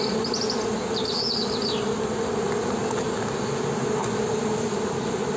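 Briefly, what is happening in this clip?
Steady hum of a honeybee colony from an opened hive box, the bees calm on their frames.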